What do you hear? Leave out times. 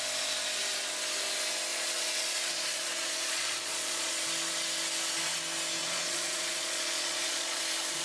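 Handheld plasma cutter cutting through steel sheet: a loud, steady hiss of the arc and air jet with a steady hum underneath.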